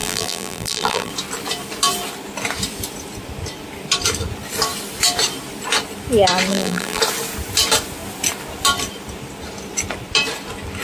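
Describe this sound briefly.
Metal ladle scraping and clinking against a stainless steel wok as crabs and shrimp are stirred, with frequent irregular knocks of the shells and utensil. A soft sizzle runs underneath.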